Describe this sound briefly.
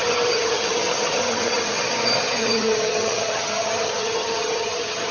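Electrolux Powerlite Z2255 1700 W bagged upright vacuum cleaner running as it is pushed back and forth over carpet: a loud, steady rush of air under a high whine from its budget 'screamer' motor, which has little sound insulation. The pitch dips slightly now and then as the machine is moved.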